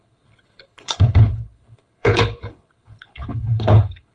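A person drinking water from a bottle close to the microphone: three loud gulps, about a second apart.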